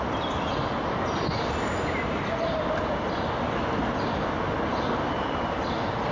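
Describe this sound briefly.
Class 66 diesel-electric locomotive approaching slowly, its two-stroke EMD V12 engine running steadily.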